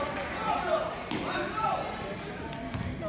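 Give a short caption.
Basketball dribbled and bouncing on a hardwood gym floor.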